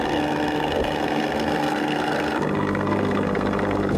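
Espresso machine's pump humming steadily while it pulls a shot of espresso, the hum changing abruptly in tone about two-thirds of the way through.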